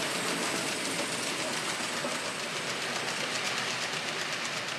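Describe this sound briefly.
HO-scale Märklin model freight train of hopper wagons rolling along the track, a steady clattering rumble of metal wheels on rails.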